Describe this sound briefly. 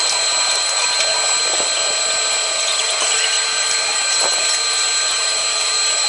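Metalworking power tools on steel plate.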